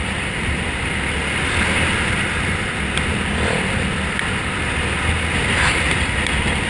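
Motor scooter engine running steadily at riding speed, with wind rushing over the action camera's microphone. Two sharp clicks, one a little before four and a half seconds in and another about two seconds later.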